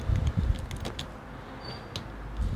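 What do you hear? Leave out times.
Small sharp clicks and taps of a plastic tool and ribbon-cable connector on a laptop motherboard, with two spells of dull rubbing from gloved hands handling the board.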